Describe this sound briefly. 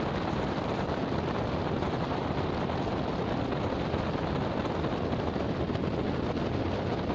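Cessna 205 rolling along the runway, heard from a camera under its belly: a steady, even rush of airflow and engine noise with no clear engine note, mostly wind on the microphone.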